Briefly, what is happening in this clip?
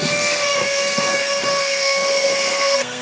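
A handheld trim router's motor whines, its pitch rising and sagging as it cuts along the edge of a wooden board.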